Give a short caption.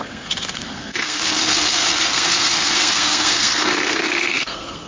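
Milling machine running, its cutter milling a slot in a brass block. The steady machining sound breaks off and changes level several times, with a thin high whine in one stretch.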